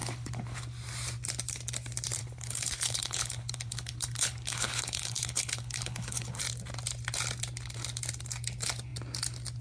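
Wrapper of a 2016 Donruss baseball card pack being torn open and crinkled: a long run of sharp crackles and rustles, thickest through the middle.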